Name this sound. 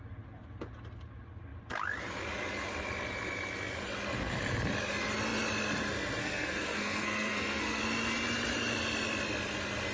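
hand mixer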